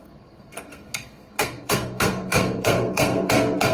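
Hammer blows on metal in a steady rhythm of about three a second, each ringing briefly, after a couple of light taps.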